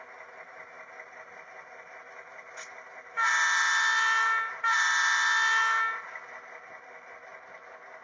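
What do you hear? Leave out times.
Model-train sound decoder in an HO-scale Victorian Railways B-class diesel playing a steady diesel engine sound through its small speaker.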